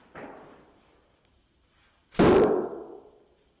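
A yumi (Japanese longbow) shooting an arrow: one loud, sharp crack about two and a half seconds in, dying away over about half a second.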